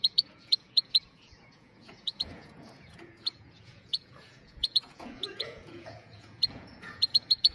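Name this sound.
goldfinch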